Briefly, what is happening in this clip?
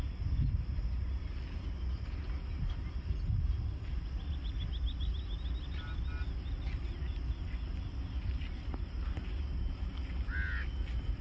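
Low rumble of wind on the microphone with a few faint bird calls.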